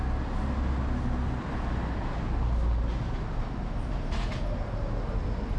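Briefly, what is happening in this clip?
Steady low rumble of wind and road vibration from an electric scooter rolling along a city sidewalk, picked up on its handlebars.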